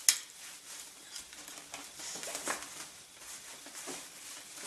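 Clothes being handled and rummaged through: rustling of fabric with scattered light knocks and clicks, including a sharp click just after the start and another pair near the end.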